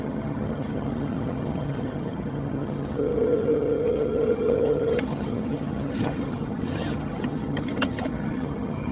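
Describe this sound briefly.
Telephone ringback tone heard over a mobile phone's speaker while a call is placed.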